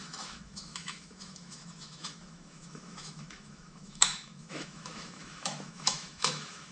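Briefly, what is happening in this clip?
Scattered small clicks, taps and scrapes as a plastic wall thermostat is handled and a small screwdriver works on its wiring terminal screws, over a faint steady low hum.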